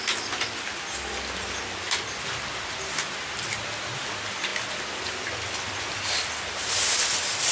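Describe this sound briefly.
Rustling and crinkling of food wrapping with scattered small clicks as grilled food is picked apart by hand, over a steady outdoor hiss.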